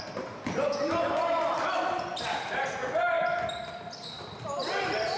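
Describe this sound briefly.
A basketball bouncing on a hardwood gym floor, with many overlapping voices of players, coaches and onlookers calling out, echoing around a large gym.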